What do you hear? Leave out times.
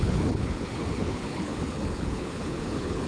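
Ocean waves breaking and washing up a sand beach: a steady rush of surf that swells a little as individual waves come in.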